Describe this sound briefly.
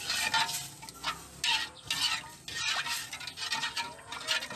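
Stirring a wok of water and ground spice paste.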